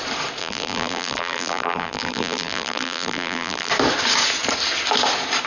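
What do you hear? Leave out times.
Cardboard shipping box being opened by hand: packing tape torn, flaps pulled back and paper inserts rustling.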